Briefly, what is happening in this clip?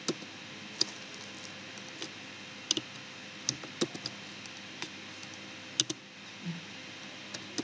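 Irregular computer keyboard keystrokes and mouse clicks, a dozen or more sharp clicks scattered unevenly, over a steady low hiss.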